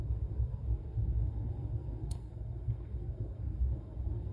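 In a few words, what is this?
computer mouse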